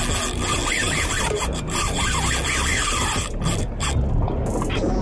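Scratchy rubbing noise on a chest-mounted camera's microphone, over a steady low rumble.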